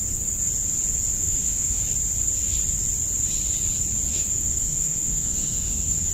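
Insects, likely crickets, shrilling in a steady, unbroken high-pitched drone, over a low rumble.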